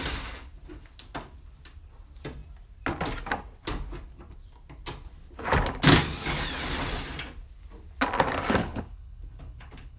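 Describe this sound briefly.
Cordless impact wrench run in four short bursts.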